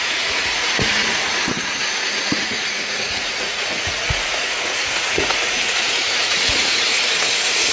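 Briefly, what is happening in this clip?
Model train running on floor-laid track.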